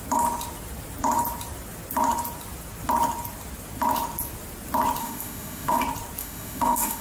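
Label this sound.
dripping tap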